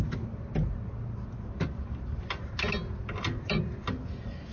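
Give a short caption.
Irregular metallic clicks and clinks of a socket wrench and socket working on the rear brake caliper bracket bolts, a few of them ringing briefly.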